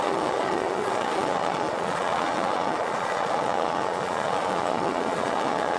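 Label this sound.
train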